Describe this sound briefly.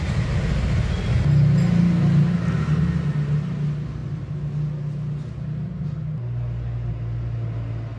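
Steady low mechanical rumble, with a few sharp clicks.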